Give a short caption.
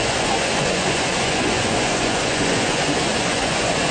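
Water pouring over a small weir into a stone-walled channel: a steady, unbroken rush of falling water.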